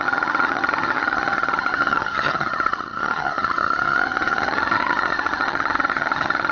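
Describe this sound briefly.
Sherco 290 two-stroke single-cylinder trials motorcycle engine running under throttle.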